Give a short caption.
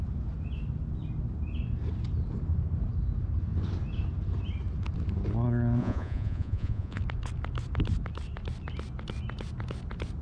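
Outdoor ambience with a steady low rumble and a few short high chirps.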